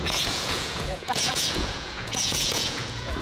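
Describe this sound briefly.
Gloved punches hitting focus pads: a string of sharp smacks at irregular intervals.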